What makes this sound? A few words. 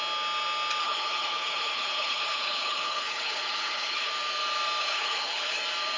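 hair dryer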